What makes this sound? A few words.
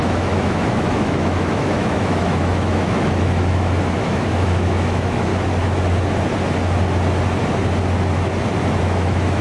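diesel locomotive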